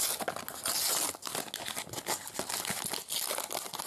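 A Panini sticker-and-card pack wrapper is being torn open and crinkled by hand. There is a louder tearing rip just after the start and a longer one about a second in, then a run of quick crackles as the wrapper is handled.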